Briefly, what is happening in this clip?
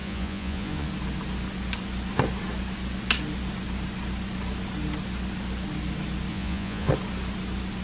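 A phone buzzing non-stop with incoming calls: a steady low buzz with a regular pulsing throb underneath, broken by a few faint clicks.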